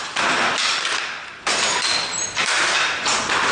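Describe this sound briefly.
Jacquard hand loom weaving silk velvet: repeated wooden knocks and clacks from the loom's working parts.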